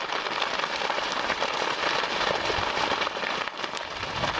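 Steady, dense crackling and popping of a large vegetation fire burning through dry grass and cedar trees.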